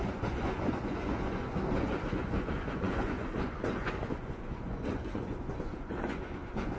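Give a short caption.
Double-decker passenger coaches rolling past over the station pointwork: a steady wheel rumble with clicks and knocks from the rail joints.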